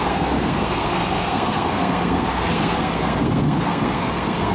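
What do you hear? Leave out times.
2M62U diesel locomotive's two-stroke 14D40 engines running at low speed as the locomotives move slowly.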